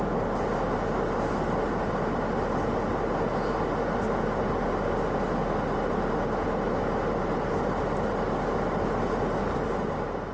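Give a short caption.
Steady engine and road noise of a vehicle driving, heard from inside the cab.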